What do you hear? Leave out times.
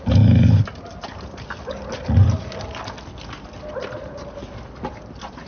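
Dogs eating from dishes on pavement.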